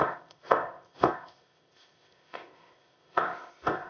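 Chef's knife chopping halved shallots into fine dice on a wooden cutting board: three strokes about half a second apart, a pause of about two seconds, then two more strokes.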